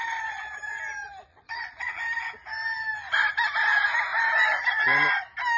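Gamefowl roosters crowing, long calls one after another and overlapping, with a short break about one and a half seconds in.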